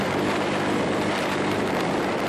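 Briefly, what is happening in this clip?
Kawasaki ATV engine running steadily while the quad is ridden along a gravel road.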